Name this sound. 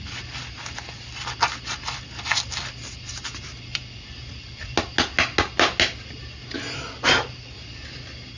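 sandpaper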